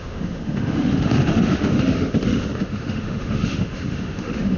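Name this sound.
footsteps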